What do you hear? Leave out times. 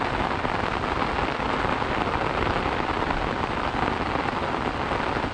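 Steady rain falling on an umbrella overhead and on the wet grass and ponds around it, an even, unbroken hiss.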